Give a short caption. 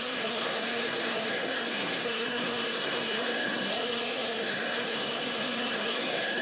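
MAG-8200 lawn mower blade sharpener running as a 2-inch abrasive belt grinder, with a steady motor hum, while the cutting edge of a 1/4-inch thick high-lift mower blade is ground on the belt. The grinding of steel on the belt comes and goes as the blade is slid back and forth along the edge.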